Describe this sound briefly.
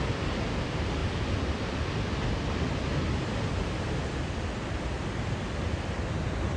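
Waterfall: a steady, unbroken rush of falling water plunging into a canyon pool.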